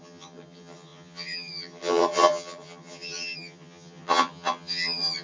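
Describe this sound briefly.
A drill runs in short bursts, driving screws into the faceplate, among handling knocks and high, short squeaks.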